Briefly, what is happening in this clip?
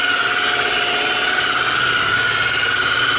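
Handheld electric polisher with a round carpet-scrubbing pad running steadily while scrubbing stair carpet: a continuous motor whine with a high note, its pitch wavering slightly at times.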